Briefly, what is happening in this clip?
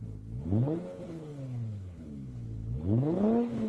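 Lexus IS350's 3.5-litre V6 starting through a REMARK stainless axle-back exhaust with dual slant-cut tips.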